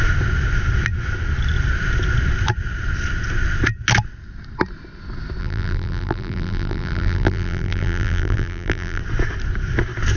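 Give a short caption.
Wind buffeting an action camera's microphone and the rattle of a Graziella folding bicycle riding fast down a rough, wet dirt and grass trail.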